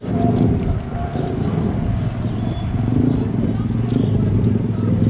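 Dirt bike engines running steadily in a group ride, a low even hum after a brief gap at the start, with road and wind noise.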